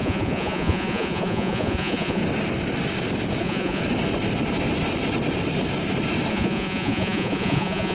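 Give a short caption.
Airbus A319 airliner's twin turbofan jet engines running at taxi power as the aircraft taxis past: a steady rushing noise with a faint steady whine.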